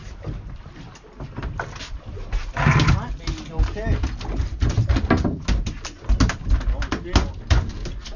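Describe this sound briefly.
Indistinct voices talking aboard a fishing boat, over a heavy, uneven rumble of wind buffeting the microphone, with many sharp knocks and clatters of handling on the fibreglass deck.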